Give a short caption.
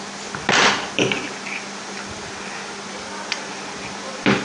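Sharp plastic clicks of a glue stick and a small clear plastic piece being handled and knocked against a tabletop.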